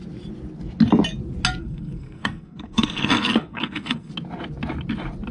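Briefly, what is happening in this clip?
Steel and brass parts clinking and knocking as a clutch-spring compressor tool is set onto a transmission clutch drum and its threaded rod is fitted.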